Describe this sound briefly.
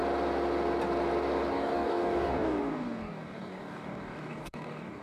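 Kioti CS20-series subcompact tractor's diesel engine running steadily as the tractor drives.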